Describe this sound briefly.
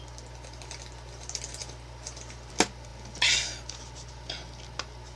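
Thin plastic water bottle crackling and clicking while someone drinks from it.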